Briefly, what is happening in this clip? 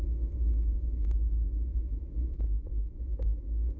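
Wind buffeting a GoPro Hero4 Session's microphone while riding a bicycle, a steady loud rumble, with scattered light clicks and rattles through it.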